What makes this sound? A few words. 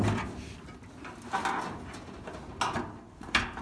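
dryer parts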